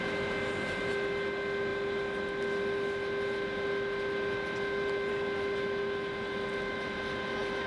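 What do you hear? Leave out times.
Silja Symphony cruise ferry passing close by, its machinery giving a steady drone with several steady whining tones over it.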